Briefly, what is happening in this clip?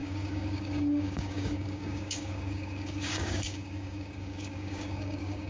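Steady low buzzing hum in the kitchen, with a few brief soft handling sounds as a chapati is pressed and turned on a hot tawa.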